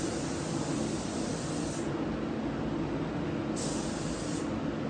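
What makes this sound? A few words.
spray gun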